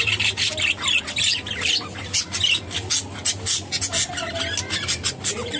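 Caged budgerigars chattering: a fast, dense run of short, sharp chirps and squawks.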